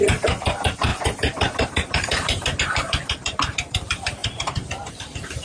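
Metal spatula blades striking a large flat iron griddle in a rapid, even rhythm of about five clanks a second while shredded egg parotta is chopped and tossed on it. The strikes thin out near the end.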